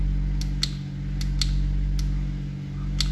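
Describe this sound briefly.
Push-to-talk button of a Redell UV99 Plus handheld radio pressed repeatedly, giving about a dozen sharp clicks, some in quick press-and-release pairs, as a test of a button that had stopped registering presses. A steady low hum runs underneath.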